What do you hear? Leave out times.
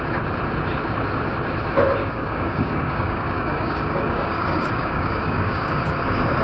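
Cabin noise inside a moving bus.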